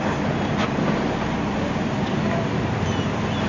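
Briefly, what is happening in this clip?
Open-sea ambience from a boat.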